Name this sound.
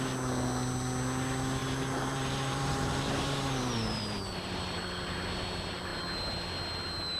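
model airplane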